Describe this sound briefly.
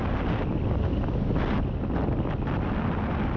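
Steady, heavy wind buffeting on the microphone of a camera mounted on a moving bike.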